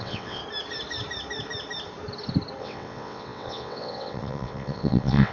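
Eurasian wryneck singing: a run of about nine evenly spaced, nasal notes lasting nearly two seconds, with short high rapid trills before and after it and a low rumble near the end.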